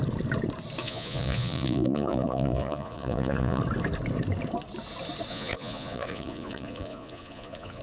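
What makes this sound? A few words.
scuba regulator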